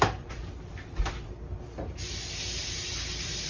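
A few sharp knife clicks on a cutting board, then a kitchen faucet running in a steady hiss for about two seconds that shuts off near the end.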